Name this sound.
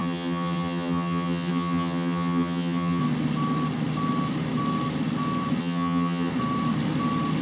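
concrete truck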